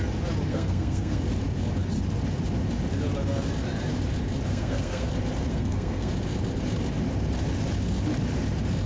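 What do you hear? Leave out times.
Steady running rumble of an express train's passenger coach heard from inside the coach, with a constant low hum under it.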